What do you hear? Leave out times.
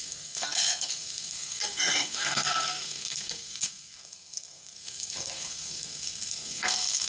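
A steel spatula scrapes and knocks against a cast-iron tawa in irregular strokes as roasted sardines are lifted out, with hot oil sizzling under the fish.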